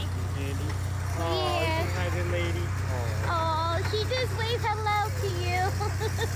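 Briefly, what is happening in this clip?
Hayride tractor engine running with a steady low drone as it pulls the wagon, with people's voices and a child's voice over it.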